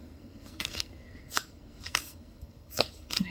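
Tarot cards being handled: a few faint, short slides and taps as the cards are moved in the hand.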